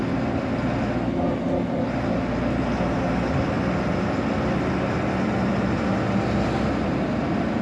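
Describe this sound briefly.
Interior of an Ikarus 412.30A low-floor city bus under way.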